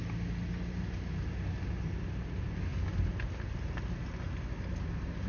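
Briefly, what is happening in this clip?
Steady low rumble of a car on the road, heard from inside the cabin.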